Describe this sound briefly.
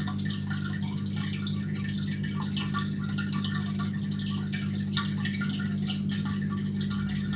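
Aquarium filter humming steadily, with water dripping and trickling into the tank.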